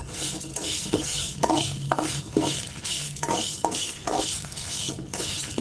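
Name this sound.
spatula stirring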